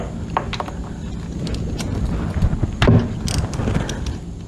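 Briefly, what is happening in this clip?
Hand tools clicking and knocking against metal as the 17 mm engine-oil drain bolt of the motorcycle is worked, a few scattered strikes over a steady low hum.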